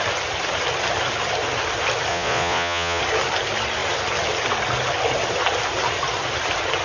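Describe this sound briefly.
Running water of a stream, a steady even rush with small splashing flickers and no change throughout, used as the sound bed of a subliminal audio program.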